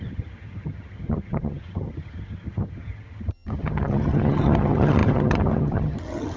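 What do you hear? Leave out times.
A metro train at the platform.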